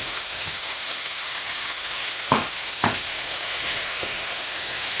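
Beef pieces on toothpicks sizzling steadily in hot oil with minced garlic in a wok as they are tipped in and stirred. Two sharp knocks come about two and a half seconds in.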